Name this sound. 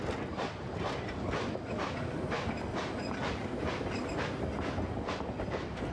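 freight train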